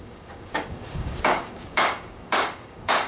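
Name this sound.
wood block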